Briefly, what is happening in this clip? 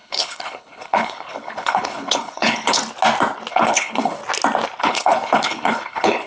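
Metal spoons and chopsticks scraping and clinking in stainless steel bowls, mixed with chewing, as the last of the rice is scraped out of the nearly empty bowls.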